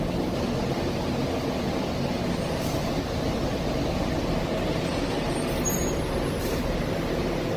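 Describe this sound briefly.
A bus heard from inside its passenger cabin as it drives along: a steady engine drone under road rumble.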